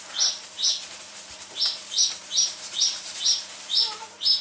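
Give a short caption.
Toilet paper being pulled and torn.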